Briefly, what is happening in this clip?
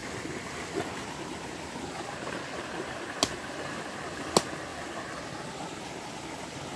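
Steady hiss of running water, with four short, sharp clicks.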